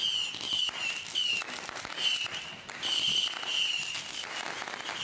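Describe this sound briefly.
Consumer fireworks going off without a break: dense crackling and sharp pops that begin abruptly, with a high shrill whistle recurring many times throughout.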